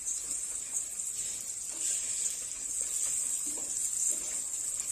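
Oil sizzling in a stainless steel pot as bulgur is tipped onto fried vermicelli and stirred with a wooden spoon: a steady high hiss with a few light knocks of the spoon.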